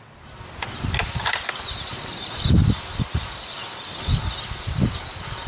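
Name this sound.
rifle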